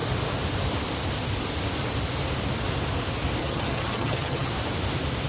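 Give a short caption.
Federal Falls, a tall plunge waterfall in heavy flow after a wet winter, with water crashing down the cliff as a loud, steady rush.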